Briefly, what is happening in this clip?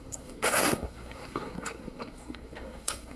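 Ramen noodles being slurped and eaten close to the microphone: two hissing slurps.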